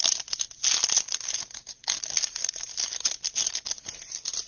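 Foil wrapper of a baseball card pack being torn open and crinkled by hand: a dense, crackling rustle that dies away near the end.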